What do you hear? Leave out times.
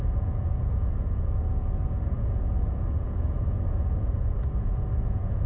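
Steady low rumble of a running engine in motion, unchanging throughout, with a faint steady hum above it.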